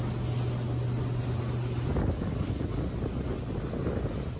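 Engine of an Alaska 500 fishing boat under way, a steady drone. About two seconds in, wind buffeting on the microphone and water noise cover the engine drone, which comes back near the end.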